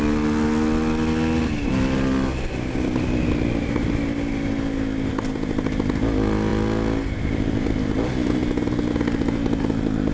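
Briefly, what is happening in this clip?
Honda XR250 Tornado's single-cylinder four-stroke engine under way, heard from the rider's seat.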